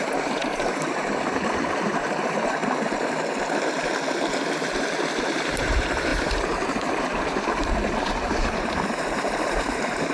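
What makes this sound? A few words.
creek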